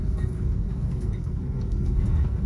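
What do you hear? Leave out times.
Cabin rumble of an Airbus A330-200 rolling along the runway after touchdown, with its ground spoilers still raised. A heavy, even low rumble from the wheels and engines carries a faint steady hum, heard from inside the cabin.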